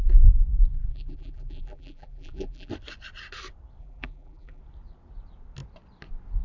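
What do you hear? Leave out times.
Kitchen knife cutting raw chicken on a wooden cutting board: irregular sharp taps of the blade on the board.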